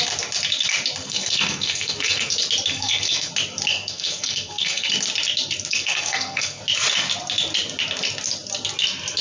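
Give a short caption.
Cumin seeds sizzling and crackling in hot oil in a kadai, a steady dense crackle of tiny pops. This is the tempering (tadka) stage.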